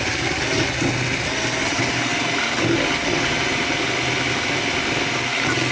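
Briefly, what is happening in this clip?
A few knocks and clicks.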